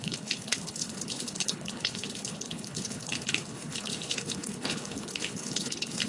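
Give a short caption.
Thin stream of water running out of a Mako Pro Skiff's stern drain fitting and splattering on concrete pavement, a steady trickle with many separate splashes of drops. It is water that leaked into the hull even though the live well and aerator were not in use, still draining without letting up.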